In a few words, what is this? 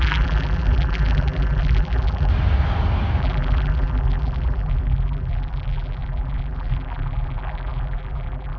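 jet airliner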